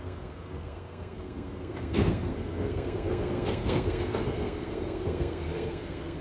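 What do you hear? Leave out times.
Hankyu train's sliding passenger doors at a station stop.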